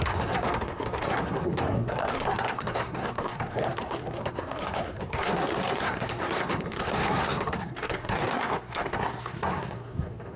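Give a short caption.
Rustling and crinkling of a sheet of butyl-rubber sound-deadening mat and its paper backing, handled and pressed by hand against a car's roof panel.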